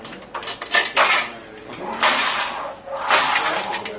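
Flat knitting machine's carriage being run back and forth across the needle bed: a series of rasping swishes about a second apart.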